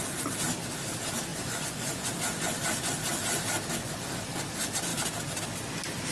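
Black Sharpie permanent marker scribbling back and forth on paper, a faint steady scratching as a small area is coloured in solid.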